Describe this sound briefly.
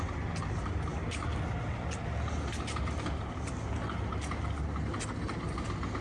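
Steady low rumble of idling and passing bus and vehicle engines, with scattered light clicks and taps over it.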